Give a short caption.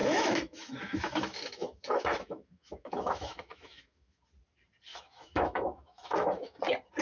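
Two bouts of rubbing, rustling and light knocking from objects being handled, with a quiet pause before and between them.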